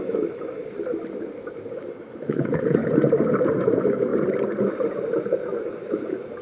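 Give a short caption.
A scuba diver breathing through a regulator underwater.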